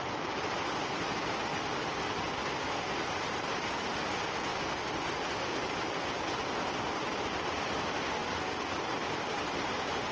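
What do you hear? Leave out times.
Heavy rain pouring onto a city street, a steady loud hiss.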